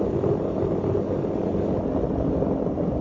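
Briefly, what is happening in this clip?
Motorcycle engine running steadily while riding, its note drifting gently up and down with speed, with wind rumbling on the microphone.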